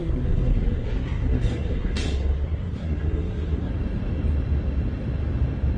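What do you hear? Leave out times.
Steady low rumble of an electric passenger train heard from inside the carriage as it runs into the station.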